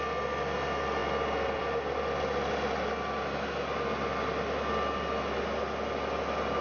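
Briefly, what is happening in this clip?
Steady drone of small propellers, a low hum with several whining tones that waver slightly in pitch now and then.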